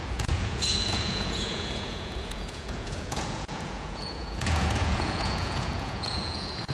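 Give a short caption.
Basketball game sounds on a hardwood court: the ball bouncing and players moving.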